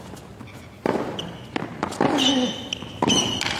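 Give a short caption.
A tennis rally on a hard court.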